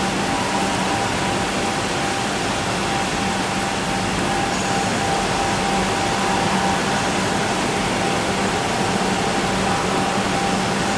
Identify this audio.
Soundscapes > Urban
Recording the moment of waiting the train when you had bought the train ticket we record the zone of the train tracks